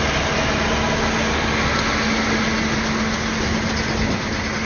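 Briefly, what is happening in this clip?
Bizon Z056 combine harvester running steadily, its diesel engine and threshing machinery giving a continuous hum.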